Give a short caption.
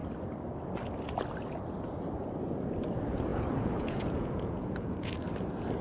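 Surf washing and sloshing around a wading angler: a steady rushing of water with a few sharp clicks and splashes.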